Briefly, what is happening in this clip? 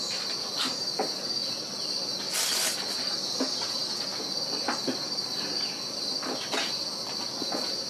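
A steady, high-pitched chorus of insects chirring outdoors, with scattered light clicks and taps.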